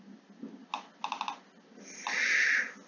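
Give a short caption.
Computer mouse and keyboard clicks.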